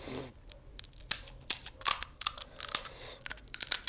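Crisp, hollow panipuri (golgappa) shell being cracked open with a fingertip: a string of sharp, crackly snaps, after a short soft rustle at the start.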